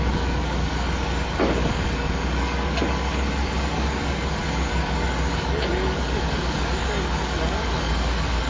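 Lifted off-road truck's engine running as it drives through snow, a steady low rumble.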